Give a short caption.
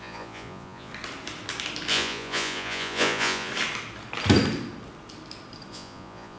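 Handling sounds of scope-mount packaging: a small plastic parts bag crinkling and metal Picatinny ring parts clicking.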